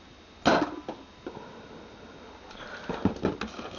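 A Nerf blaster fires once, a single sharp crack just under a second in. The dart does not pop the inflated bag it is aimed at. A few quieter clicks and knocks of handling follow about three seconds in.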